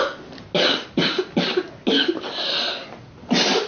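A child coughing: a run of about six short, separate coughs spread over four seconds, with a breathy pause before the last one.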